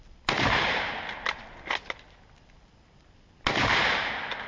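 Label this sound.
rifle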